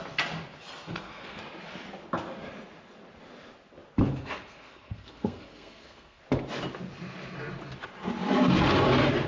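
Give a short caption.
Irregular knocks, bumps and scraping of a heavy sheet of ¾-inch plywood being handled on a scaffold and slid into place against the upper wall framing.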